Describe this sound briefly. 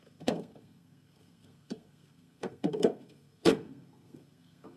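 Irregular sharp metal knocks and clunks, about ten of them, as the lathe's sheet-metal end cover over the change gears is handled and opened, over a faint low steady hum.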